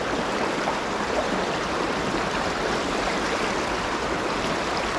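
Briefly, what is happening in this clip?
A small rocky stream rushing over stones in shallow riffles: a steady, even rush of water.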